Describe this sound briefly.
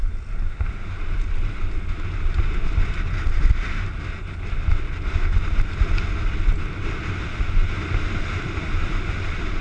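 Wind buffeting a helmet camera's microphone on a fast mountain-bike descent, over the rumble of a Norco mountain bike's tyres on a dirt and gravel trail.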